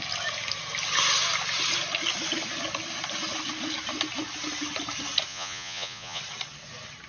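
Pulpy pomelo juice poured in a steady stream from a steel bowl into a wok, splashing and trickling, easing off near the end.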